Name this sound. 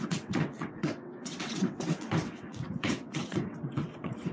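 knocks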